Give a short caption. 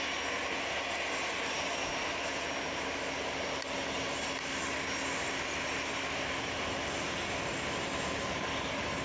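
Boeing 777-200's twin Pratt & Whitney PW4000-series turbofans at takeoff thrust during the takeoff roll.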